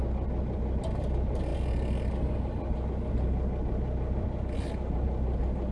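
Sport-fishing boat's engine running steadily, a low, even sound with no change in pitch, with two short hissing noises, about two seconds in and near five seconds.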